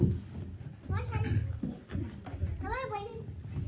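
Young child's voice: two short high-pitched calls that rise and fall in pitch, over low bumps and rumble.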